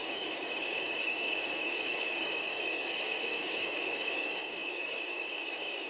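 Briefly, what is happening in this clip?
Crickets chirping at night: a steady high-pitched trill.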